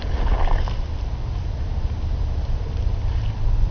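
Low, fluctuating rumble of wind buffeting the microphone, with a few faint ticks right at the start.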